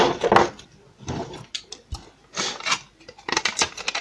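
Hands rummaging and handling small plastic parts and wires: a burst of rustling with a sharp click near the start, then scattered rustles, light clicks and knocks.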